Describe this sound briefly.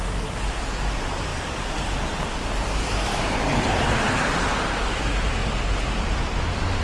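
Traffic on wet roads: a steady hiss under a low rumble.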